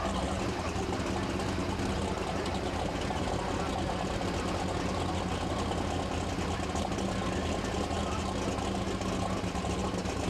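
Engine of a John Deere heavy super stock pulling tractor running steadily, loud and deep, with a brief dip in level near the end.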